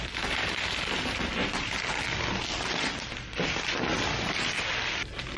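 Bubble wrap being handled and pulled off a parcel, crinkling and crackling with many sharp clicks.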